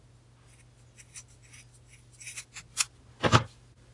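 Scissors cutting fabric: several faint snips and rustles, with a louder one about three and a half seconds in, as a small piece and its slit are cut out.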